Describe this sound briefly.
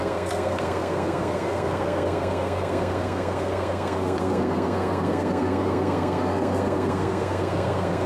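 Steady road and engine noise of a car cruising on a motorway, heard inside the cabin, with a few brief clicks scattered through it.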